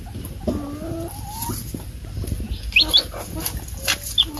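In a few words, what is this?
chicken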